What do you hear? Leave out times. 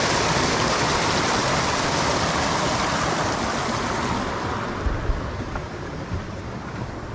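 Small waterfall on a creek.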